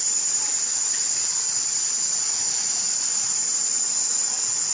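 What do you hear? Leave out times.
Chorus of forest insects: a steady, high-pitched shrill.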